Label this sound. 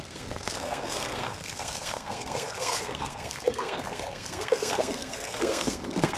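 fishing reel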